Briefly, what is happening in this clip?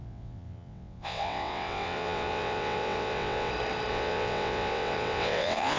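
3DR Solo quadcopter starting up: two short beeps.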